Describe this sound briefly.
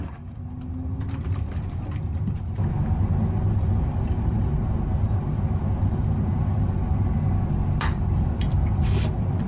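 Countertop blender running steadily on a jug of liquid.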